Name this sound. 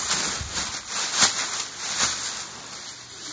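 yarn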